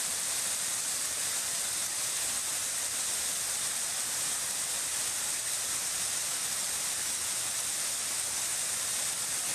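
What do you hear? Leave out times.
River water running steadily: an even, unbroken rush of flowing water.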